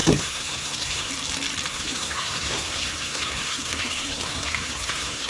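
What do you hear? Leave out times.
Bathtub spout running, water pouring and splashing into the tub.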